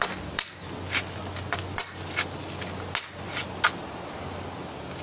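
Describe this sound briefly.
Flintknapping: a Buffalo River chert slab struck along its edge with a knapping tool, giving about nine sharp clicking knocks at uneven intervals, each with a brief high ring.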